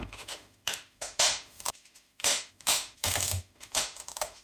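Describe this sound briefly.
Kitchen work.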